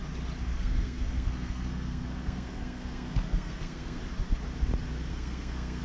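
A 7000-running-watt gasoline generator running steadily with a low hum, under a hiss of moving water from the tank pumps and aeration. A few light knocks come about three and a half and four and a half seconds in.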